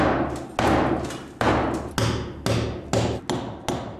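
A hammer strikes about nine times, the blows coming faster toward the end, and each one rings out briefly.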